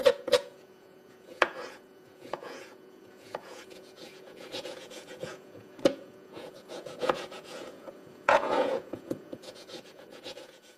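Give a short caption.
Kitchen knife chopping a carrot on a cutting board.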